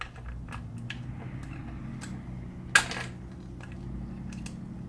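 Small plastic clicks and scrapes as banana plugs are pushed into the battery terminals of a cordless drill, with one louder click about three seconds in, over a faint steady hum.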